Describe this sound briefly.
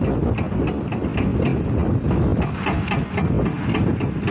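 Heavy diesel earthmoving machinery running, a steady low rumble with frequent irregular knocks and clatter.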